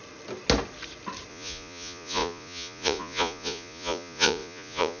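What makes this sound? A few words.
spoon stirring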